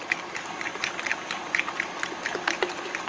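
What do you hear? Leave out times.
A fork beating raw eggs with grated cheese and sliced olives in a ceramic bowl: rapid clinking of the fork against the bowl, with wet sloshing of the mixture.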